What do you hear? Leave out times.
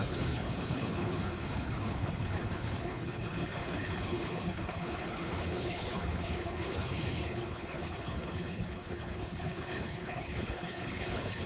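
Double-stack intermodal well cars of a long freight train rolling past: a steady rumble with the clickety-clack of wheels over the rail.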